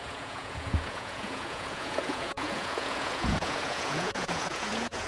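A steady rush of running water, with two dull low knocks, one about a second in and one midway.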